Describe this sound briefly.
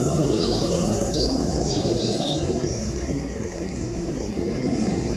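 Steady rushing of a remote-canister gas camping stove burning under an aluminium kettle.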